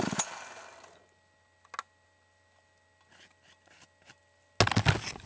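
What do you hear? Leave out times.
A two-stroke chainsaw engine winds down after being shut off.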